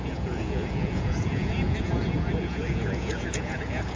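Twin Allison V-12 engines of a P-38 Lightning droning steadily as it flies overhead, under a public-address announcer's voice.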